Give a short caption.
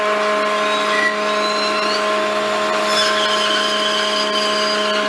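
Belt-driven bandsaw running with a steady motor hum and whine while its blade cuts into a round log.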